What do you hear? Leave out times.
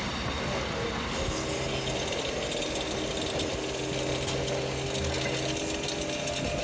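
The last hopper wagons of a freight train rumbling and clattering over a level crossing.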